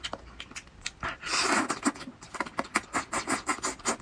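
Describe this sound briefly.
Close-up wet slurping and chewing of spicy octopus tentacles.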